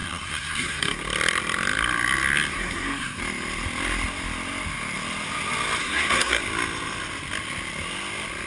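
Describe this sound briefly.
Dirt bike engine revving up and down under hard riding, heard from a camera mounted on the bike, with wind noise on the microphone.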